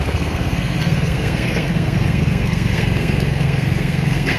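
An engine idling steadily: a low, even hum with a fast regular pulse.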